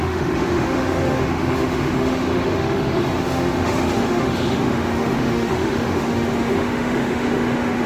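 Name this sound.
excavator engine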